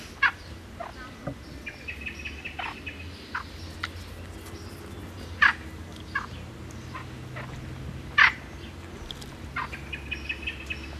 Av. Salgueiro Maia, Melgaço, Portugal - ATLAS I Melgaço - Charca
Charca da Escola Secundária de Melgaço
sound workshop